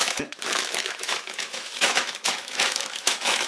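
Plastic Ziploc bag crinkling and rustling in swells as it is squeezed and kneaded by hand, working oil and dry seasonings into the chicken thighs inside, with one dull knock just before half a second in.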